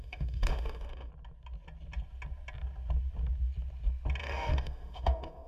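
Bicycle rolling over rough pavement, picked up by a handlebar-mounted camera: a loud low rumble with rattles and knocks throughout, a sharp knock about half a second in and another near the end, and a brief hiss just before it. The rattling dies away at the very end as the bike slows.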